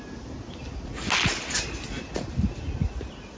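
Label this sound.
baseball bat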